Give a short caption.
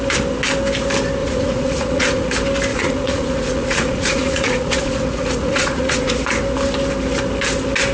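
A tarot deck being shuffled by hand: irregular soft clicks and slaps of cards sliding against each other.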